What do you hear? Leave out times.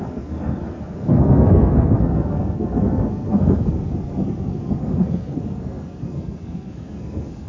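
Rolling thunder.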